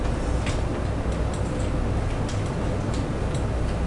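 Computer keyboard keystrokes: about eight sharp clicks at uneven intervals as digits are typed, over a steady low hum.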